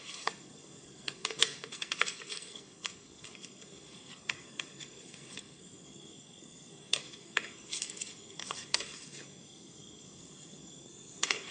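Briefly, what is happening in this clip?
A metal utensil scraping and tapping against a plastic blender jar as thick batter is scraped out, heard as clusters of sharp clicks and knocks with quieter gaps between them.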